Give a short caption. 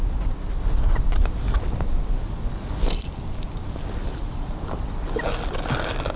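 Feed pellets fired from a bait catapult: a few short sharp snaps and light patters as the pouch is released and the pellets land in the lake.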